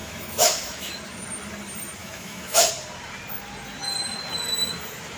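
Truck's air brakes giving two short hisses about two seconds apart, over the steady low running of its diesel engine.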